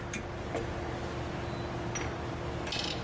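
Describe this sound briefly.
A few light, sharp metallic taps and clinks on a disc-brake caliper: a hammer tapping the old, rusted caliper to work it loose from the rotor.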